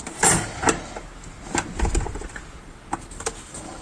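Hands handling the plastic lid of an electric lunch box. There is one sharp plastic click about half a second in, another smaller one soon after, then a few faint taps.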